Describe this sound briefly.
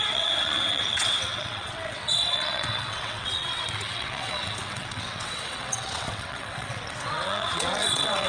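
Busy indoor volleyball gym: volleyballs being hit and bouncing on a hardwood floor in a steady scatter of sharp knocks, with short high-pitched squeaks dotted throughout and background voices of players and spectators, all in the echo of a large hall.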